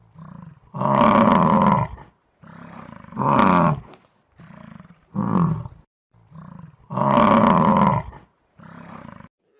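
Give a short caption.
Bison bellowing: a run of deep calls, long ones mixed with shorter ones.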